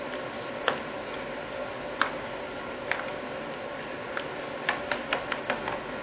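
Spoon clicking and knocking against a bowl while stirring aubergine flesh and bolognese sauce together: scattered sharp clicks, then a quick run of them about five seconds in, over a steady background hum.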